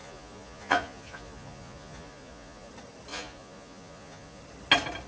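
Three short clicks of a wooden spatula and a pot knocking as boiled beef is served onto a plate, spaced a couple of seconds apart, the last the loudest.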